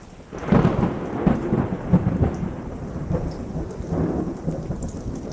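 Thunderstorm: a sudden loud rumble of thunder breaks about half a second in and rolls on over the noise of wind and rain.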